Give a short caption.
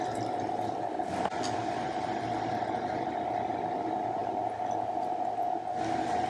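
Minced mutton keema cooking in a pan, a steady hiss of simmering over a constant hum, with a few sharp clicks of a spatula against the pan.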